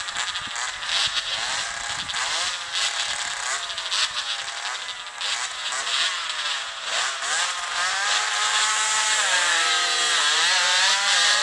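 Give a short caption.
Two racing two-stroke mopeds at full throttle, their high engine notes climbing in pitch and dropping back at each gear change, growing louder as they come closer.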